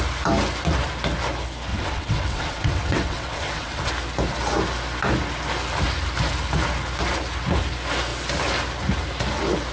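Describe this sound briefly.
Sliced onions frying in a metal wok, stirred with a spatula: a faint sizzle under irregular sharp clicks and scrapes of the spatula against the wok.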